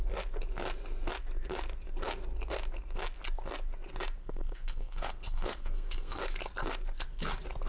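Close-miked chewing of raw shrimp and tobiko: a steady run of wet crunches and crackles, about two to three a second.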